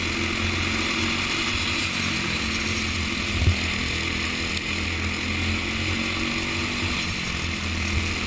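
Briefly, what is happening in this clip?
Racing kart engine heard onboard at full race pace, its note rising and falling through the corners over a steady rush of wind and engine noise.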